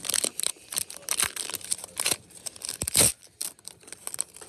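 Foil wrapper of a Pokémon trading-card booster pack crinkling and being torn open by hand, with irregular crackles and rustles as the cards are pulled out. A louder crackle with a dull thud comes about three seconds in.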